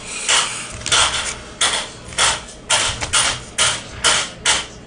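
A stack of 2019 Panini Diamond Kings baseball cards being flicked through one at a time, each card giving a short crisp snap of card stock, about two a second.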